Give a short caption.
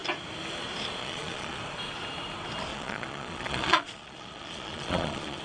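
Steady engine and road noise heard from inside a moving double-decker bus.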